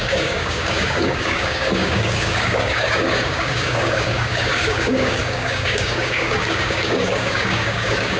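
Shallow water trickling and splashing, with many small irregular splashes over a steady flow. A faint low hum comes in about two seconds in.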